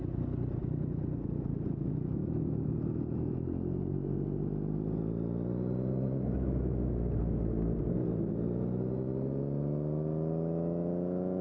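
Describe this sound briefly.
2019 Yamaha MT-09's 847 cc inline-three engine through an Akrapovic carbon full-system exhaust with no dB killer, heard from the rider's chest while riding.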